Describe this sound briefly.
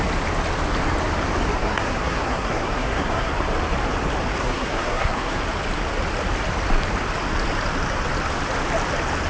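Steady rush of flowing river water, with a few faint knocks here and there.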